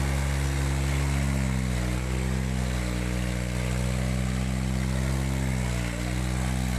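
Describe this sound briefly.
Tractor engine running loud and steady under load.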